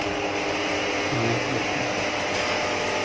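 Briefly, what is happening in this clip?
Steady background hum and hiss, with no distinct knocks or clicks.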